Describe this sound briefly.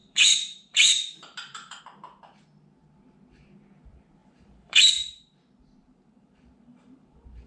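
Green-cheeked conure screaming.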